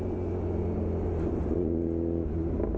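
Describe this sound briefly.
Kawasaki Z900's inline-four engine under way: the revs hold.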